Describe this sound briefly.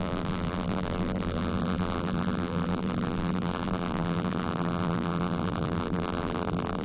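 Supersport racing motorcycle engine at race speed over loud, steady wind rush on the onboard microphone.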